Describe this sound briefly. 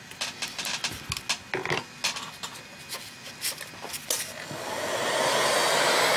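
A few light handling clicks.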